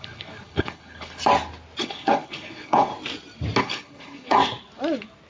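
A long digging tool jabbed down into hard soil to dig a hole, striking five times, about once every three-quarters of a second.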